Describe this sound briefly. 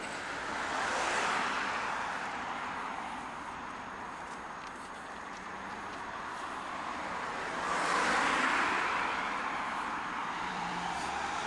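Road traffic: vehicles passing close by one after another, about six in turn, each a swell of tyre and engine noise.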